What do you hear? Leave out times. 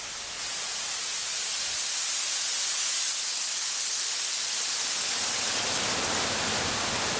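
Desert wind.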